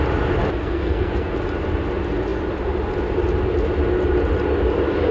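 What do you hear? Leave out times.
Boeing 787-9 jet engines running at taxi power, a steady low rumble and whine.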